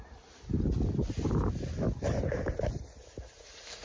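Rustling and scuffing of footsteps through grass, irregular and lasting about two seconds, starting just under a second in.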